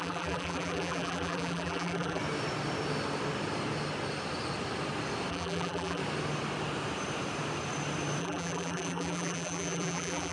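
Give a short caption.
E6 and E5 series Shinkansen train, coupled, pulling into a station platform and slowing to a stop.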